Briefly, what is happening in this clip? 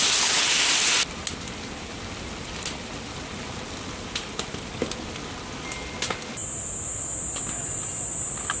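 Marinated mutton sizzling in hot oil and ghee with fried onions in a large metal pot, stirred with a metal ladle that scrapes and clinks against the pot.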